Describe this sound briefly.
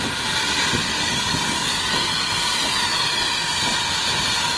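Saddle tank steam locomotive running along the line, heard from on board: a steady hiss of steam with the clatter of wheels on the rails.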